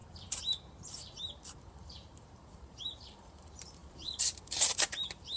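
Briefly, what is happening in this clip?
Foil wrapper of a Panini sticker packet being crinkled and torn open by hand.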